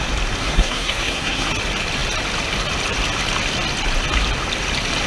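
Shallow stream running fast over stones: a steady rush of water.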